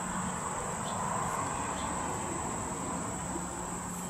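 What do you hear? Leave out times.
A steady high-pitched insect trill.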